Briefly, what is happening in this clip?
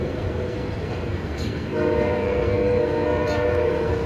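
Train horn sounding a series of blasts over the steady rumble of a passing train.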